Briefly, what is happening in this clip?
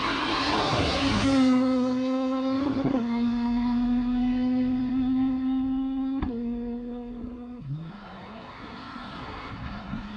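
Rally cars accelerating hard down a tarmac stage one after another, each engine rising in pitch through a run of gear changes and swelling as it comes close.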